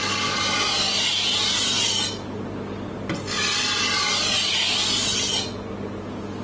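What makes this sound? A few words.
knife sharpening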